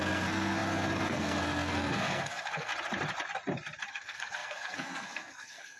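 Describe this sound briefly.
Sonalika DI-50 RX tractor's diesel engine working hard under load as it climbs out of a flooded paddy: a steady low engine note with broad clatter.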